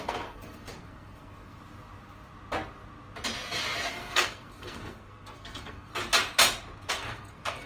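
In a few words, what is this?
glass crucibles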